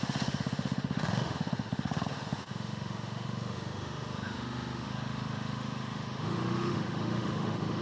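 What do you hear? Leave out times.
Small four-stroke go-kart engine running under throttle as the kart drives off downhill, with its valves bent.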